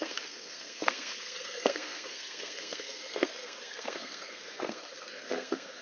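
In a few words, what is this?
footsteps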